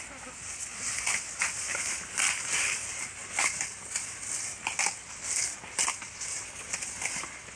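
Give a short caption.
Cattle grazing Mombaça grass: faint, irregular crisp tearing and crunching as the cows crop and chew the tall grass tips.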